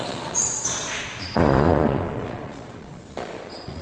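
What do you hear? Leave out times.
Solid real tennis balls knocking off rackets, the floor and the court walls, about six knocks, each ringing and echoing in the large court.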